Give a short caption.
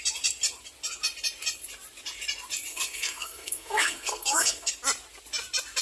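Animal calls: fast, high chittering throughout.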